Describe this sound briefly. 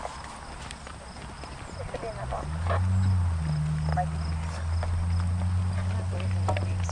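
Horses trotting on a sand arena, their hoofbeats soft and scattered, with voices in the background.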